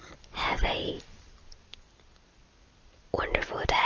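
A woman whispering close to the microphone in two short breathy stretches, one about half a second in and one near the end, with near quiet between.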